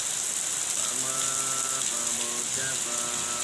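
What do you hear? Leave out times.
Heavy rain falling in a steady hiss. A faint voice holding long, level notes, like singing, comes and goes over it.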